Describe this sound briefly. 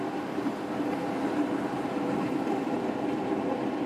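Steady road and tyre noise inside a car cruising at highway speed, with a constant low drone.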